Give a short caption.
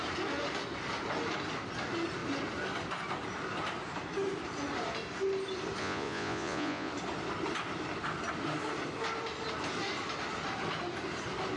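Covered hopper freight cars rolling past, their steel wheels clattering steadily over the rail joints.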